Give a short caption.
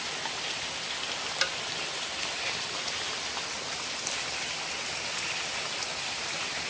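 Chicken and pineapple curry in coconut milk simmering in a metal pan with a steady hiss, nearly cooked, while a metal ladle stirs it and clinks against the pan a few times.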